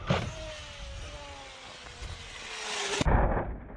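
Traxxas XRT 8S electric RC truck's motor and geared drivetrain whining, the pitch falling slowly as it coasts, with a knock a moment after the start. Near the end comes a heavy thump as the truck lands nose-first close by.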